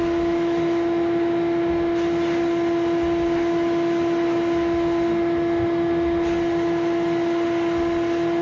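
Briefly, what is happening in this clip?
Sandblast cabinet in use.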